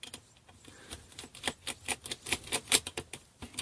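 Small screwdriver undoing the retaining screws of a laptop's cooling fan: a run of faint, light, irregular clicks.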